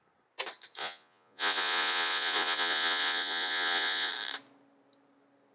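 Wire-feed welder arcing on the steel door for about three seconds, a dense crackling hiss that starts and cuts off abruptly. A few short knocks come before it, and a low steady hum carries on after the arc stops.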